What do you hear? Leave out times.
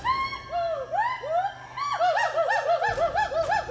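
Gibbons calling.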